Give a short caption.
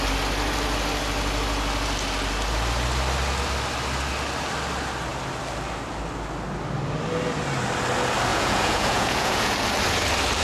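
A Jeep Grand Cherokee's engine pulling away from the curb and fading into street noise.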